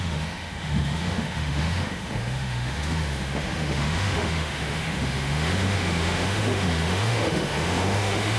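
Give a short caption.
4x4 pickup truck's engine working hard under load up a steep muddy slope, its revs rising and falling again and again as the throttle is worked.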